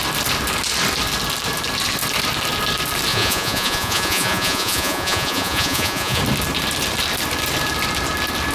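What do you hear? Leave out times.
Balcony fire crackling and popping steadily, with a steady high-pitched tone running underneath.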